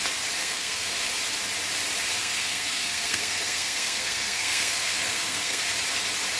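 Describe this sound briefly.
Thick-cut bacon frying in a skillet.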